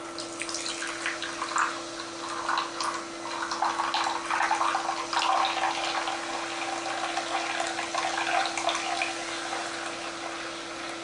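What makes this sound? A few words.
pouring soda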